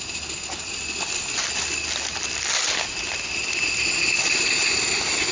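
Steady, high-pitched drone of insects in the bush, with dry leaf litter crunching underfoot about two to three seconds in.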